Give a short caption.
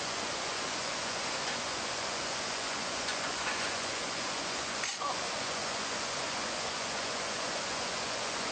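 Steady rush of a mountain valley stream.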